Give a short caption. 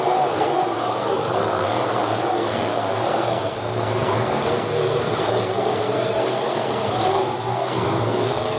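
Demolition derby trucks' engines running and revving hard in the arena, their pitch rising and falling as the trucks accelerate and push.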